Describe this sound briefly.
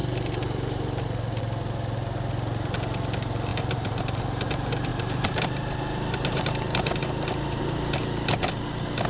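Motorcycle engine running steadily as the bike rides along, a low, even engine hum heard from on the bike with road noise mixed in.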